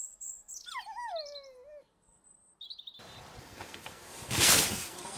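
Birds calling: a high thin whistle, then a few falling, wavering whistled notes. After that, outdoor street background comes up, with a loud rushing noise about four and a half seconds in.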